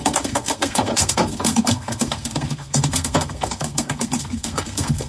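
Freshly caught mackerel thrashing on a feather rig: rapid, irregular tapping and rattling as it is unhooked.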